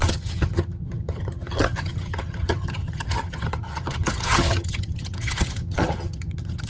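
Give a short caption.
Topps baseball card blaster boxes and their card packs being torn open by hand, wrapper material tearing and crinkling in irregular spurts with sharp crackles, over a steady low hum.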